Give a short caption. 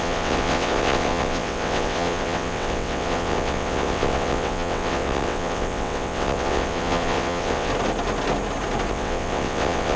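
Steady rain falling on the roof and windshield of a 1974 Valiant, heard from inside the closed cabin.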